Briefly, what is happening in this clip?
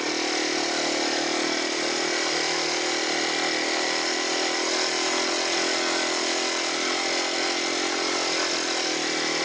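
Yamaha TW200 dual-sport motorcycle's single-cylinder four-stroke engine running steadily while riding a dirt trail, its pitch holding nearly even.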